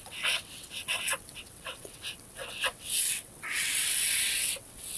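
Marker pen writing on chart paper: a run of short, faint scratchy strokes, then a steady hiss lasting about a second near the end as a long line is drawn under the words.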